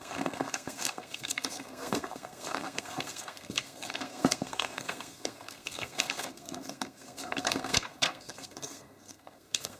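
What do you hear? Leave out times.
Paper pages of a LEGO Duplo instruction booklet rustling and crinkling as they are turned and handled, with small taps and flaps of the sheets.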